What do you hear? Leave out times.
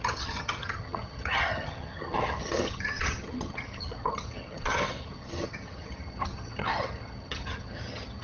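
Metal forks clinking and scraping on ceramic plates during a meal, in scattered irregular clicks.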